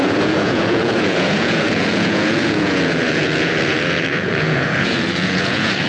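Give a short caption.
A pack of motocross bikes racing, many engines revving up and down over one another.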